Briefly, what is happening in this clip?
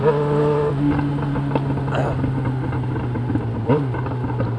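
Yamaha XJ6 600 cc inline-four with a straight-through 4-into-1 exhaust, heard from on the bike, accelerating hard: the pitch climbs in several pulls and drops back at each gear change, with stretches of steady cruising between the pulls.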